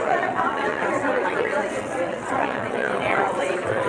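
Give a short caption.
Crowd chatter: many people talking at once, a steady babble of overlapping conversations with no single voice standing out.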